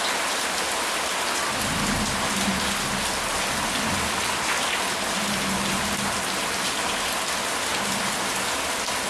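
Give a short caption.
Steady rain falling, with scattered faint drop ticks.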